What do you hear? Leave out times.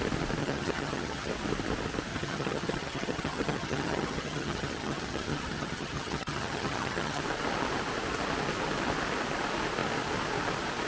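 Heavy rain falling steadily, a dense, even hiss of drops on leaves and the wet ground.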